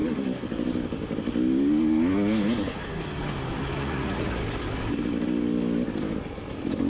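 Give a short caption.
Off-road motorcycle engine under race throttle, revving up and falling off over and over.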